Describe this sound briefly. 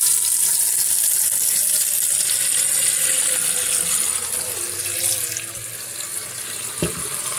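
Kitchen tap running into a metal cooking pot of rice in the sink, filling it with water.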